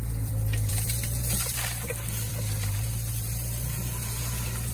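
Crushed stone pouring from an excavator bucket into the steel dump bed of a three-wheeled công nông truck, a rattling rush strongest about one to two seconds in. Under it runs the steady low hum of the machines' diesel engines.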